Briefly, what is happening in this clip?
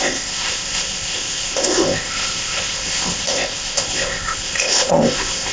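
Cabbage and egg sizzling in a frying pan with a steady hiss while a spatula stirs and scrapes through it, with irregular clacks of the spatula against the pan.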